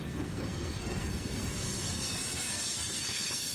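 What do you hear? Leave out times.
Freight cars rolling past close by, a steady rumble and clatter of wheels on rail.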